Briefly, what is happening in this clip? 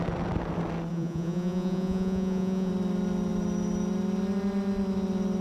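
Multirotor drone's motors and propellers humming steadily with a fast pulsing beat.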